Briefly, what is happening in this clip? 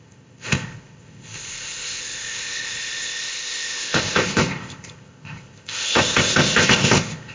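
Ryobi cordless drill driving screws into a wooden board.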